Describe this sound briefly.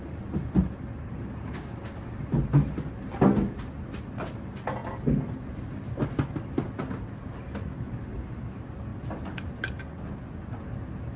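Food-prep handling on a plastic cutting board and steel counter: scattered irregular taps, knocks and rustles as rolls are wrapped in rice wafer paper and moved, over a steady background noise.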